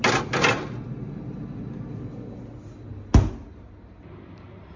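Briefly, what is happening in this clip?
Dishware and a refrigerator door being handled: a few sharp knocks, a double clatter, and a final loud thump like a fridge door shutting, over a low steady hum.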